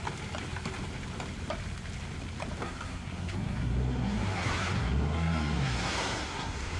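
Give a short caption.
Diesel engine of a tipper dump truck running and revving while its raised bed unloads rock and dirt.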